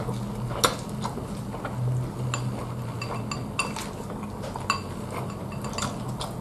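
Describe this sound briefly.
Eating sounds: wooden chopsticks clicking against a ceramic bowl, with chewing, as many short irregular clicks.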